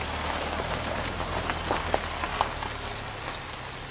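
Outdoor ambience: a steady hiss with a faint low hum underneath and a few brief faint chirps or ticks around the middle.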